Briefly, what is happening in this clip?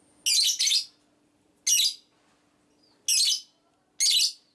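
Fischer's lovebird calling.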